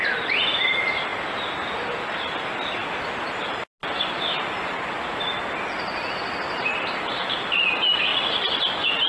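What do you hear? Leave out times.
Small songbirds singing in three spells of quick, high chirping phrases over the steady hiss of a trail camera's microphone.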